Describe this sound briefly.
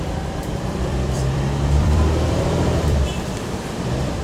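Volvo Olympian double-decker bus's engine and ZF gearbox heard from inside the bus: idling steadily.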